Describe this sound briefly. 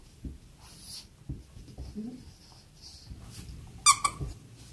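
Plush squeaky turtle toy squeaked by a poodle biting it.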